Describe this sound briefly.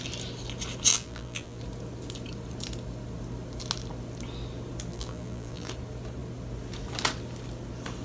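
Sharp clicks and cracks of boiled seafood shells being broken and picked apart by hand, with the sounds of chewing.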